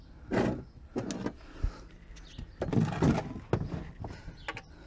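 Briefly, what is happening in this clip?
Handling noises under a car.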